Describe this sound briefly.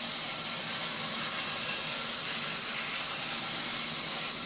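Large band saw ripping an old timber beam lengthwise: a steady, unbroken high hiss of the blade cutting through the wood.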